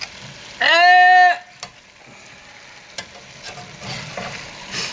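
Chicken and vegetables sizzling in a hot pan while a metal spatula stirs and scrapes through them, with scattered clicks of the spatula. About half a second in, a short, high, held vocal "ooh" rises over it.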